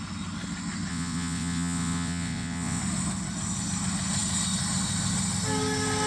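WDM-3A diesel locomotive with an ALCO 16-cylinder engine approaching under power, its engine rumble growing steadily louder. About five and a half seconds in its horn starts, a steady multi-tone blast held until the end.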